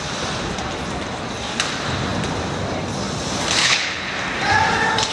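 Ice hockey play on the rink: skates scraping the ice, a sharp click about two seconds in, and a louder hissing scrape just before four seconds in.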